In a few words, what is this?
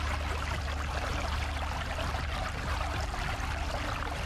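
ambient noise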